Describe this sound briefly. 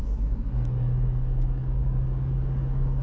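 Car driving, heard from inside the cabin: a steady deep rumble of engine and tyres on the road.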